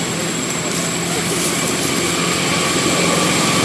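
Steady low background hum with a faint, constant high-pitched whine above it; no distinct event stands out.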